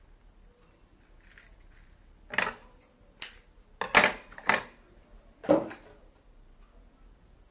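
Five sharp clicks and knocks from scissors and copper wire being handled on a worktable, the loudest about three and a half seconds in.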